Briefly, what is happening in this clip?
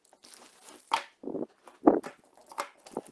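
Plastic-wrapped packs of fireworks being handled: irregular crinkling and rustling of the cellophane packaging, with a few knocks as boxes are set down on a wooden table.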